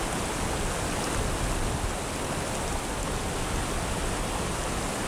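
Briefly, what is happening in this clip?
Mountain stream flowing over a stony bed and small rapids, a steady, unbroken sound of running water.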